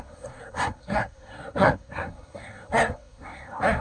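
A person blowing short puffs of breath at close range, about six or seven in a row, to blow ants off a picked raspberry.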